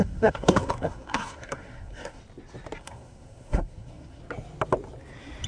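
Clattering clicks and knocks of gear being stowed in a boat's deck storage hatch, with one heavier thump about four seconds in.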